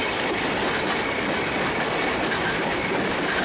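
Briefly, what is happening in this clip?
Steam-hauled passenger train running along the line, heard from an open coach window close behind the locomotive: a steady rumble and clatter of wheels on the rails.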